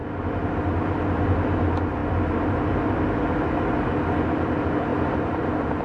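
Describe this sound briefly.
Steady diesel drone from a standing train: the WDP4D diesel locomotive and the LHB generator car's diesel generator sets running at a constant pitch, with no wheel noise.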